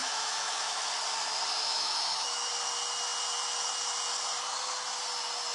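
Milwaukee portable band saw running without cutting: a steady motor and blade noise with a steady hum tone that shifts slightly higher about two and a half seconds in.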